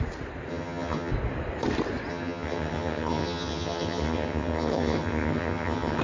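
Tennis ball being hit back and forth in a doubles rally: sharp racket strikes and ball bounces, about six in all, the loudest about two seconds and five seconds in.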